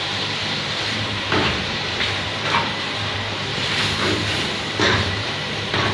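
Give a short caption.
Chicken in a yogurt masala sizzling on a flat tawa griddle over low heat, a steady frying hiss.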